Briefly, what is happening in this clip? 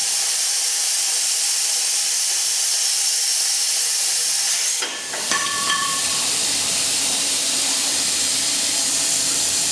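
Plasma torch on an automated pipe-cutting machine cutting a steel pipe.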